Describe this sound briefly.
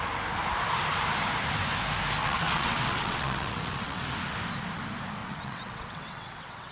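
Outdoor background.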